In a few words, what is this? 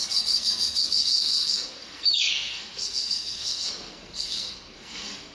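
chick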